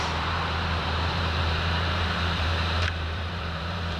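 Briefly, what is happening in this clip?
Fendt 930 tractor's six-cylinder diesel engine running steadily under load while pulling a plough through heavy soil: a constant low drone.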